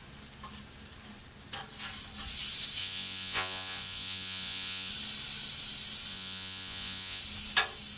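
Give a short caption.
Metal spatulas scraping and clicking on a Blackstone flat-top griddle, over a steady sizzle of food frying on the hot plate.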